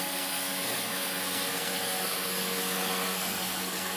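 Steady din of plastics-factory machinery, including small grinding mills for plastic scrap: a constant hum with several steady tones over a loud even hiss, unchanging throughout.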